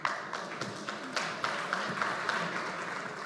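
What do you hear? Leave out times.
Audience applauding.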